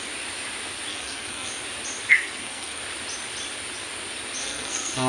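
Outdoor ambience: a steady hiss with scattered short high chirps, and one louder brief rising chirp about halfway through. A man's voice begins right at the end.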